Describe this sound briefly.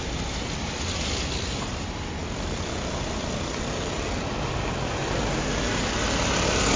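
Road traffic noise.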